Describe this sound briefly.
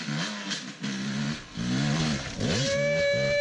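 Yamaha YZ250 two-stroke dirt bike revving up and down again and again as it climbs over logs, getting louder as it comes closer.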